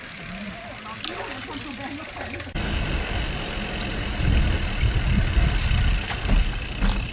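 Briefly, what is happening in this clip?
Ride noise from a camera mounted on a moving e-mountain bike.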